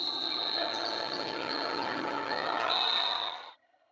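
Live sound of an indoor futsal match in a sports hall: the ball and players' shoes on the hall floor amid echoing voices, with a thin steady high-pitched tone over it. It cuts off suddenly just before the end.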